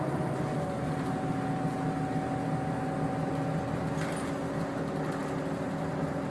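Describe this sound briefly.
Interior drone of a NABI 40-LFW bus's Cummins ISL-G natural-gas engine and Allison B400R automatic transmission under way, a steady hum whose pitch shifts a few times.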